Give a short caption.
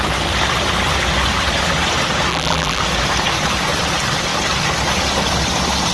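Small woodland stream trickling and flowing steadily over rocks.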